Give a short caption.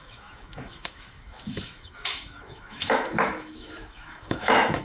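Kitchen knife cutting potatoes on a wooden cutting board: irregular knocks of the blade on the board, mixed with smaller clicks.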